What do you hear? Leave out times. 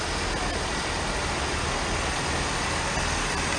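Great Western Railway Networker Turbo diesel multiple unit running into the platform, its diesel engine and wheels on the rails growing steadily louder as it nears.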